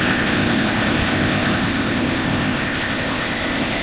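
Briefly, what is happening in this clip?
Tu-160 bomber's four NK-32 afterburning turbofans heard from the aircraft's tail.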